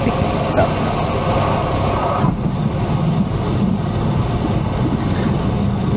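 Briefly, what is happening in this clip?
A Cessna 172M's Lycoming four-cylinder engine running at low power in the cabin as the plane rolls out on the runway after landing.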